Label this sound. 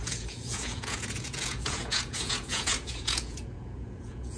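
scissors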